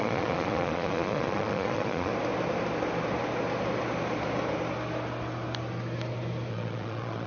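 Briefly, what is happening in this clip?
Ceiling bathroom exhaust fan running: a steady motor hum under loud rushing air.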